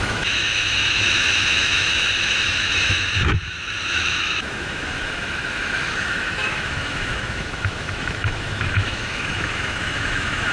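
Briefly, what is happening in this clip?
Bajaj Pulsar motorcycle riding along a road, its engine and road noise heard from the bike-mounted camera.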